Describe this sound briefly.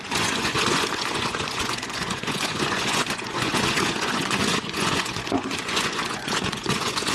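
Clear plastic packaging bag crinkling and crackling as it is handled and drawn out of a cardboard box.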